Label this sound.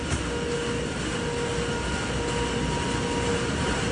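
machinery hum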